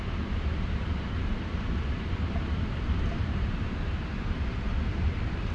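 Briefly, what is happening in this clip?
Steady cockpit noise of a Boeing 777-200F taxiing: a deep, even rumble with a hiss of airflow over it.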